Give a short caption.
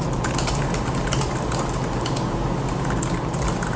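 Typing on a computer keyboard: irregular runs of key clicks, with a steady low hum underneath.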